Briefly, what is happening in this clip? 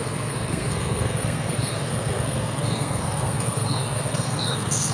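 Birds calling and an insect's steady high whine over a low rumble of wind on the microphone.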